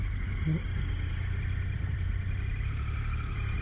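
Motorcycle engine running steadily at low speed, with no rise or fall in revs.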